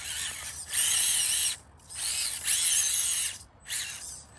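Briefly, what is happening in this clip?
Electric drivetrain of a 1/10-scale RC rock crawler whining as it crawls over logs and roots, the pitch wavering with the throttle. Its tyres and chassis knock and scrape on the wood.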